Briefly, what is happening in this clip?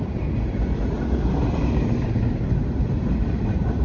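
Freight train of covered hoppers and tank cars rolling past close by: a steady rumble of steel wheels on rail.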